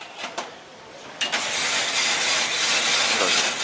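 Shaved-ice machine shaving a block of ice: a few light clicks, then about one and a half seconds in, a sudden steady grinding hiss that holds on.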